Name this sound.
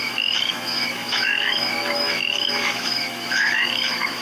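frogs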